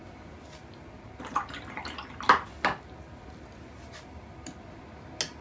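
Paintbrush dipped and swished in a cup of rinse water, with a cluster of taps and splashes about one and a half seconds in, then a couple of faint clicks of the brush against the container.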